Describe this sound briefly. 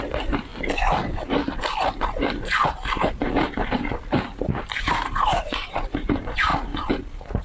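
A person biting and chewing hard frozen ice bars right next to a clip-on microphone: close, continuous crunching with many sharp cracks of breaking ice.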